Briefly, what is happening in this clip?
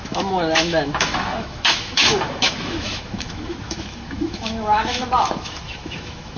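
Scattered light clicks and faint voices.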